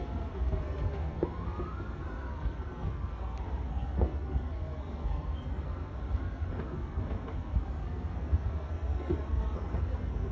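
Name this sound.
siren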